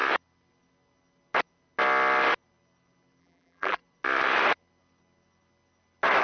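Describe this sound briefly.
Marine VHF radio scanner audio: a string of short bursts of static and garbled signal that cut in and out abruptly, as the squelch opens and shuts, with silent gaps between them.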